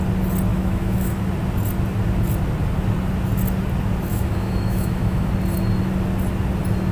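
Fabric scissors snipping through cloth: short, crisp snips, roughly one or two a second, over a steady low hum.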